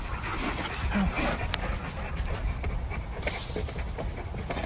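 A German Shepherd panting.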